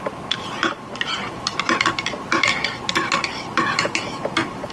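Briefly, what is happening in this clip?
Metal teaspoon stirring coffee in a ceramic mug, clinking against the sides of the cup many times at an irregular pace.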